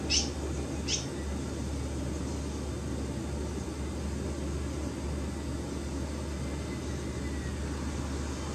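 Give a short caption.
Steady low rumble throughout.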